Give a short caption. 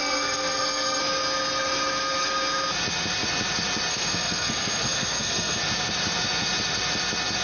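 CH-47F Chinook helicopter's twin turboshaft engines and rotors running: a steady turbine whine over a heavy rush.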